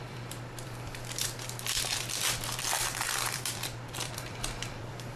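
Foil trading-card pack wrapper crinkling as it is torn open and peeled off the cards, a quick flurry of crackles lasting about two seconds, over a steady low electrical hum.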